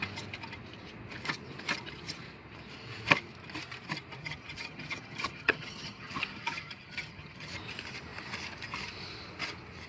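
Irregular clicks and knocks of hands and tools working on the radiator fan and its plastic fan shroud, with one sharper knock about a third of the way in and another a little past halfway.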